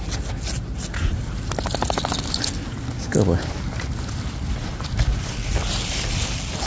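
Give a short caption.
Scattered light footsteps, small clicks and rustling from a person walking a small dog on grass and pavement.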